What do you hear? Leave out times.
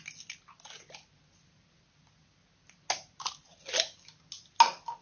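Glossy slime being pressed and poked by fingers in a glass dish.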